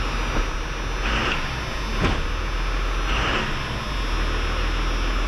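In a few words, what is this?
diesel engine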